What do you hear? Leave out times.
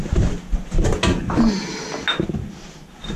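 Irregular scuffs, knocks and scrapes of a person clambering over rock, with clothing rustling and the camera being handled, in a narrow rock tunnel.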